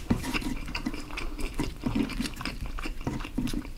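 A person chewing food close to a clip-on lavalier microphone: irregular mouth clicks and smacks, several a second.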